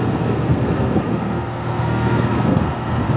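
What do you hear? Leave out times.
Steady engine and road noise of a vehicle travelling along a road, with wind rushing over the microphone.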